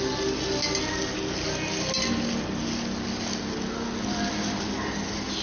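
A plastic-gloved hand tossing and squeezing shredded pork skin with toasted rice powder in a stainless steel bowl: a steady crackly, rustling scrunch with three sharp clicks.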